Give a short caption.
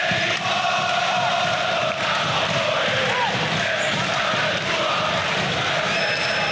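Large arena crowd of basketball fans chanting and singing without pause, many voices in a dense, steady wall of sound.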